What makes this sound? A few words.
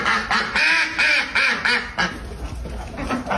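duck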